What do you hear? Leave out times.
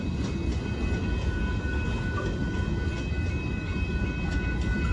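Loaded covered hopper cars of a freight train rolling slowly past, with a steady low rumble and the clatter of wheels over the rails.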